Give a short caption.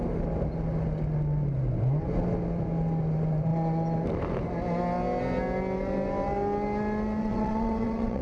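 In-car sound of a Mazda Miata race car's four-cylinder engine at racing speed, its pitch climbing through the gears and falling back.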